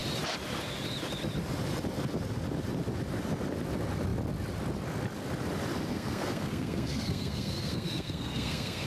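Wind buffeting the microphone of a moving 70cc single-cylinder motorcycle, fitted with a double carburettor, with the bike's engine running underneath at road speed. A thin high whine slides slowly down near the start and again in the last few seconds.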